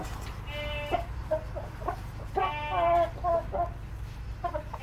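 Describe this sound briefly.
Brahma hens clucking in a pen.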